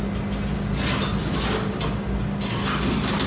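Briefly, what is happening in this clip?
Two raccoons climbing and wrestling on a wire cage: scattered faint clicks and rattles of claws and feet on the metal bars, over a low steady hum.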